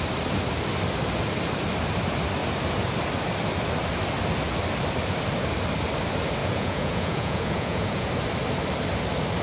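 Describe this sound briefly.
A small waterfall rushing steadily over tiered rock ledges into shallow pools, a continuous even roar of water.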